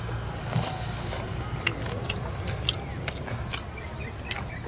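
Eating at a table: scattered light clicks and taps of metal spoons and forks against dishes, half a dozen of them, over a low steady hum.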